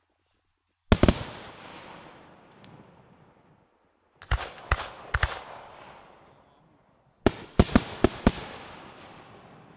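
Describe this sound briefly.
Aerial firework shells bursting at a fireworks display.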